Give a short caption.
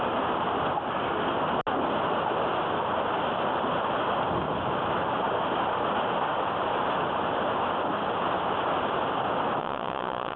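Steady din of a single-stream recycling sorting line: conveyor belts and sorting machinery running, carrying loads of mixed recyclables.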